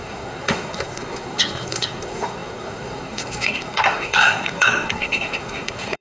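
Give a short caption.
Wooden chopsticks and a wooden spatula scraping a nonstick frying pan and knocking against a stainless steel pot, in scattered clicks and scrapes as sticky caramel sauce is scraped into the pot.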